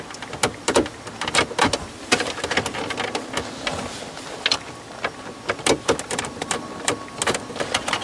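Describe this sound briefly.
Screwdriver turning a Torx screw out of the plastic center console trim, making scattered, irregular clicks and taps of metal on screw and plastic.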